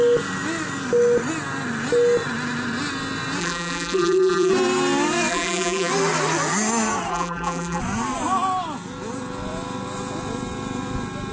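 The race-timing system counts down the start with three short beeps a second apart, then a longer, lower start tone. Right after it, several radio-controlled cars' motors whine, rising and falling in pitch, as they accelerate away from the grid. The whine fades over the next few seconds.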